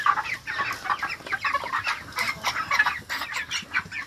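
A flock of young white chickens calling, with many short, overlapping calls all the way through.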